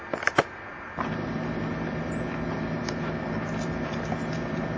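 A few sharp clicks in the first second, then after a cut a steady low hum with hiss and a few faint ticks.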